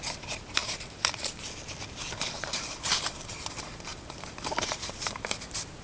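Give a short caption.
Paper being folded and creased by hand: irregular rustling with many short, sharp crinkles.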